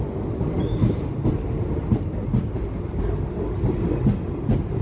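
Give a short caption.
ICF passenger coaches of an express train passing close by at speed, their wheels clattering over the rails in a steady rhythm.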